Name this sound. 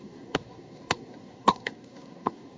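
chopping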